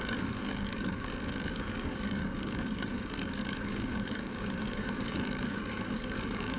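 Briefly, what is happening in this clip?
Steady wind buffeting on the microphone of a handlebar-mounted action camera, mixed with the rush of road-bike tyres rolling on asphalt at speed.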